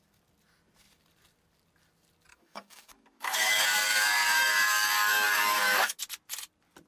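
Cordless drill running a hole saw into a PVC pipe, in two runs at a steady speed: the first starts about three seconds in and lasts a couple of seconds, and the second starts near the end. A few faint ticks come before the first run.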